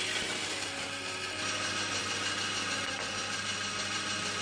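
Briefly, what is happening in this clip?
Band saw running with a steady hum, its narrow blade cutting a tight curve through a softwood board.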